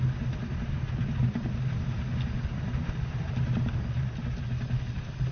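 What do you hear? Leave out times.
Wind buffeting the deck-mounted camera's microphone on a sailboat heeled under sail, over the rushing of the bow wave along the hull. The noise is steady and rough throughout.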